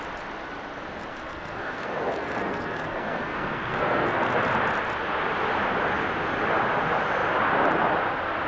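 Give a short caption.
Boeing 777-300ER's GE90 jet engines roaring as the airliner rolls down the runway after touchdown.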